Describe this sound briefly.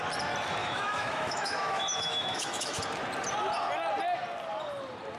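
Volleyball being played in a large, reverberant sports hall: repeated hits of the ball and players' shouts over a constant crowd hubbub. Short high tones recur throughout.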